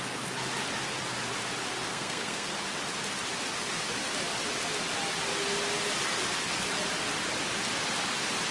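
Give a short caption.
Heavy rain pouring steadily onto a wet street, a dense even hiss.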